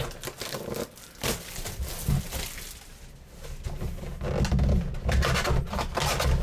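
A shrink-wrapped cardboard trading-card box being handled: its plastic wrap rustles and it knocks as it is turned over. There are a couple of single knocks early, and a busier stretch of rustling and knocks near the end.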